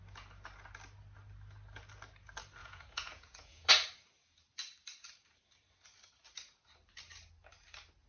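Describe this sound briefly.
Hand ratchet on a socket extension clicking in short, irregular runs while bolts are worked loose on an outboard powerhead.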